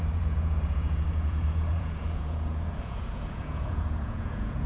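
A vehicle engine running steadily, a low rumble with a held drone.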